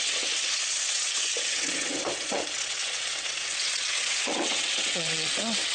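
Chicken paprika sizzling steadily in a frying pan over a gas flame, turned with metal tongs.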